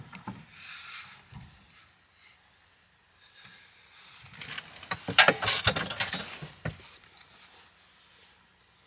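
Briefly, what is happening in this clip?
Knocks, clatter and scraping of camping gear being handled and moved around in a pickup truck bed under a camper shell.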